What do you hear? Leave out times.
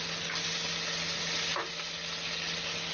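Ginger-marinated pork slices sizzling on a hot electric grill pan with sliced red onions, over a steady low hum.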